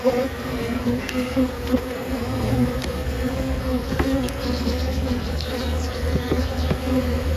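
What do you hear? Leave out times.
A honeybee colony buzzing steadily from an open hive, the combined hum of many bees on the frames. A few sharp knocks stand out.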